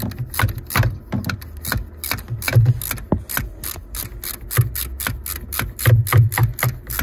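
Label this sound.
ratchet wrench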